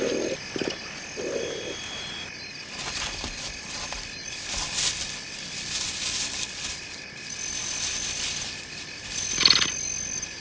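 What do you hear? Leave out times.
Night chorus of insects and frogs.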